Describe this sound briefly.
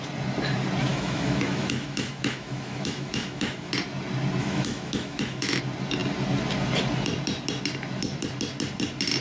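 Hand hammer striking a red-hot wrought-iron axe head on an anvil.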